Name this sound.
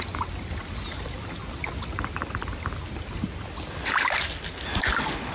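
water splashing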